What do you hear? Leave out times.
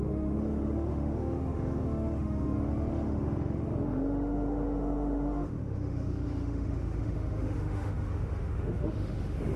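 ATV engine running under throttle while riding a dirt trail, its pitch rising and falling as the throttle is worked.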